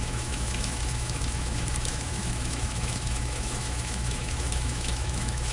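Steady rushing water sound, like pouring or running water, at an even level throughout, with a low hum beneath it.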